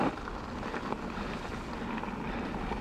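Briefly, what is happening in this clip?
Specialized Turbo Levo e-mountain bike riding a forest trail: steady tyre rumble on dirt and bike rattle, with wind buffeting the microphone.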